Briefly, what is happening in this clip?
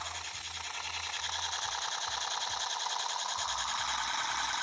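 Home-built electric massage machine, a small motor in an aluminium housing driving a screw-tipped head, running with a dense mechanical buzz whose tone changes several times.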